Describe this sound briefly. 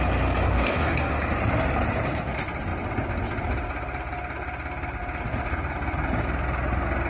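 Tractor's diesel engine running steadily under load, driving a rotavator that churns through dry soil.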